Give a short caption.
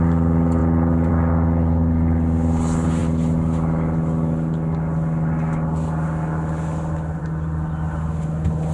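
Bow-mounted electric trolling motor humming steadily.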